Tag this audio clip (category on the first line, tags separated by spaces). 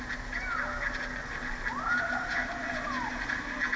Soundscapes > Nature
alice-holt-forest weather-data natural-soundscape artistic-intervention modified-soundscape Dendrophone data-to-sound soundscape raspberry-pi sound-installation nature field-recording phenological-recording